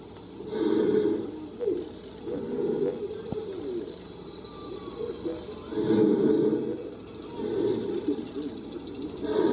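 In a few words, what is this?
voices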